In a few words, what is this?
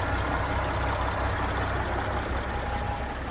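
truck engine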